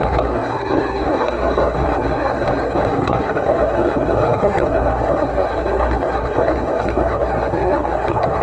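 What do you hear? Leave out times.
Garden-railway locomotive running along its track: a steady mechanical whir with a handful of sharp clicks.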